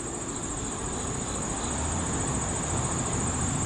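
Steady high-pitched insect trilling, as of crickets, over an even low rumble.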